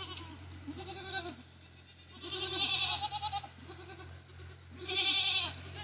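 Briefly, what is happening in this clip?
Goats bleating: a string of about seven wavering calls, one after another with short gaps, the loudest ones late on.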